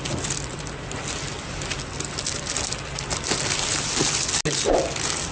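Clear plastic packaging crinkling and rustling as a wrapped fabric suit is handled and lifted out of its cardboard box, with one sharp bump near the end.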